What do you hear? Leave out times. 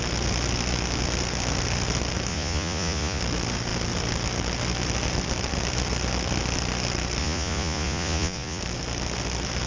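Caged dirt-oval champ kart's single-cylinder engine, heard on board at racing speed, running hard steadily.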